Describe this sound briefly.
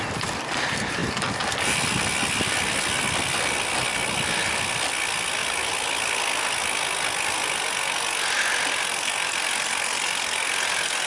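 Bicycle coasting on a muddy path: the rear freewheel ratchet ticks so fast it makes a steady buzz, over the hiss of tyres on wet dirt.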